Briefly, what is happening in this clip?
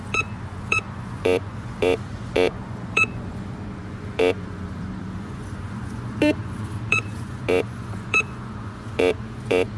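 Metal detector giving about twenty short, irregularly spaced beeps, some low and some higher-pitched, as its search coil passes over a freshly dug hole. The beeps are its target-response tones, and a steady low hum runs under them.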